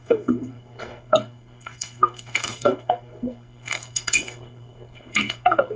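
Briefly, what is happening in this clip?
Water sloshing and glugging inside a clear skull-shaped container as it is handled and tipped, in short irregular splashes and gulps with light clinks against its wall.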